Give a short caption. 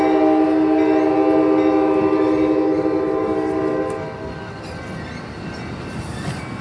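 Amtrak California bilevel passenger train passing close by, sounding its horn.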